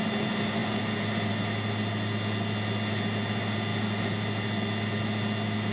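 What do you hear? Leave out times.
Steady in-flight drone of a Mitsubishi MU-2 Marquise's twin Garrett turboprop engines and propellers. A strong, even low hum sits beneath a constant higher whine, with no change in pitch or level.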